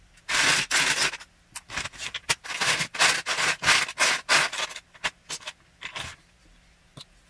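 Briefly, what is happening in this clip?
Loose plastic Lego bricks clattering and scraping as a hand rummages through a plastic storage bin.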